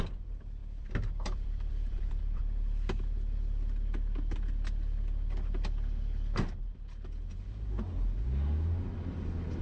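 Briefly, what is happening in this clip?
Nissan Patrol Y60 engine working off-road, its pitch rising and falling as it revs.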